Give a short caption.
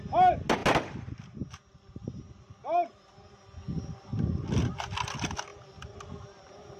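Ceremonial rifle volleys fired into the air by a guard of honour in salute at a funeral.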